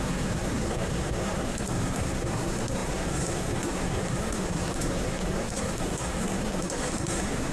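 Irregular light clicks of a computer mouse and keyboard being worked, over a steady low hum.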